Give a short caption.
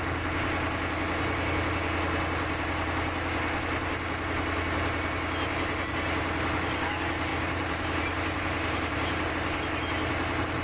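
A fishing boat's inboard engine running steadily under way, towing a disabled purse seiner. It is a constant low drone heard from on deck, with an even hiss of wind and sea over it.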